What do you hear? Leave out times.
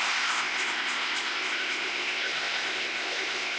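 Cabin noise of a moving bus on a hill road: steady engine and road rumble with rattling.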